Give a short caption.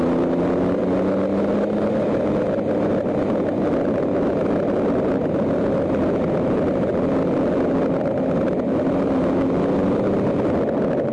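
Vehicle driving on a gravel road: its engine runs with a pitch that rises and falls slowly as speed changes, under heavy wind noise on the microphone and tyre noise on gravel.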